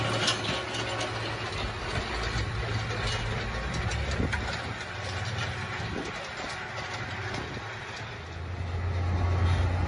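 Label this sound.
motor grader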